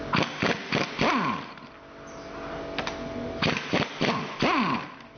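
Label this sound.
hand tools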